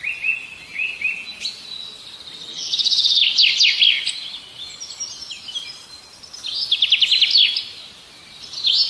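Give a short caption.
A songbird singing.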